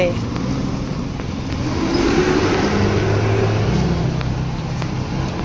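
A car passing close by on the road, its tyre and engine noise swelling to a peak about two and a half to three and a half seconds in, then easing off.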